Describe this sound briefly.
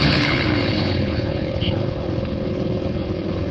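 Small quad (ATV) engines running steadily at idle.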